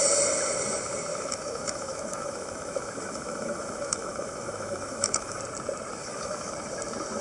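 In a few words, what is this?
scuba bubbles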